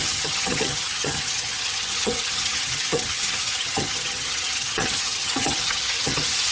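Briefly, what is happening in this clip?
Goat tripe and intestines frying in oil with tomatoes and masala in a non-stick pan.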